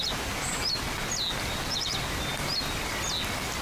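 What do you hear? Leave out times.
Steady rain hiss with songbirds calling over it.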